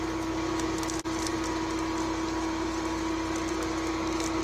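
Spanish potato tortilla frying in oil in a wok on an induction cooktop: a steady sizzle under a steady hum. There is a brief dip about a second in, and the sound cuts off abruptly just before the end.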